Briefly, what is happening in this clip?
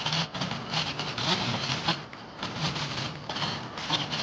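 Chainsaw cutting wood, its engine running steadily underneath while the cut rasps in uneven surges.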